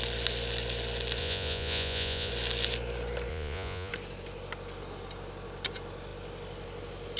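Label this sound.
stick welder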